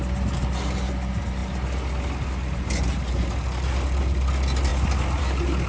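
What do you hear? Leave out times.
Heavy diesel engines of an L&T-Komatsu PC200 excavator and an Ashok Leyland tipper truck running with a steady low rumble as the excavator loads the truck.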